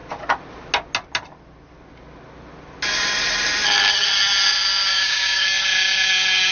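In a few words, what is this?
rotary tool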